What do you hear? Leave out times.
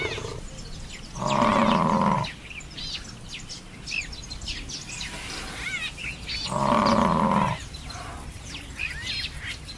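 Buffalo bawling: three drawn-out calls.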